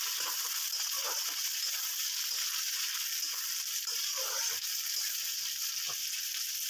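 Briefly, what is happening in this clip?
Sliced onions sizzling as they fry in hot mustard oil in a kadhai, with a steady high hiss. A spatula scrapes and knocks against the pan now and then as the onions are stirred.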